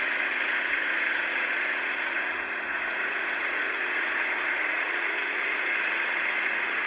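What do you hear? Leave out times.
Small electric motors and plastic gears of radio-controlled toy tractors whirring steadily.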